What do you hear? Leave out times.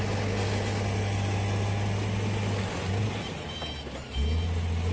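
Mitsubishi Canter dump truck's diesel engine running steadily under load as the hydraulic hoist raises the loaded tipper bed and the soil slides out.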